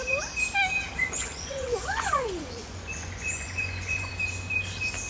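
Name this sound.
goat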